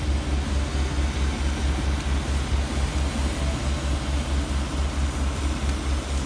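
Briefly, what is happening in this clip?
An engine running steadily with a low, fast, even throb. It is most likely the hydraulic power pack driving a Darda hydraulic rock splitter that is wedged in a drilled hole, forcing a slate block apart.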